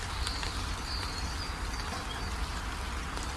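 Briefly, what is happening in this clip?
Steady rain falling, with a low steady rumble underneath. Bursts of rapid, high chirping come and go several times through it.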